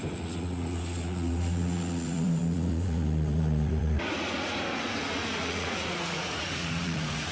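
Canadair CL-415 Super Scooper water bomber's turboprop engines and propellers giving a steady low drone that shifts slightly in pitch. About four seconds in, the sound changes abruptly to a loud, even rush, with the propeller hum fainter underneath.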